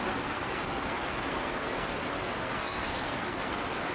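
Steady outdoor background hiss, with one faint, short high note about three seconds in.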